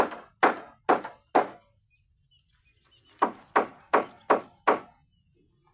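A hammer striking nails into a timber beam: two runs of five sharp blows, about two to three a second, with a pause of roughly two seconds between them.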